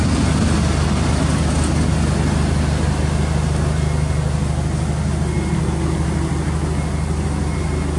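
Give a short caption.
Subaru Impreza WRX STI (GDB) turbocharged EJ20 flat-four idling through an aftermarket muffler: a steady, low exhaust note.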